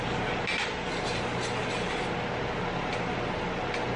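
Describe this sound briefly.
A slotted spatula mashing and stirring cream cheese into Alfredo sauce in a stainless steel saucepan, knocking against the pan in a few sharp clinks.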